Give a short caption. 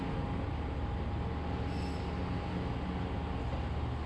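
Steady machinery drone: a continuous low hum with a constant thin higher tone over it and an even noisy wash, unchanging throughout.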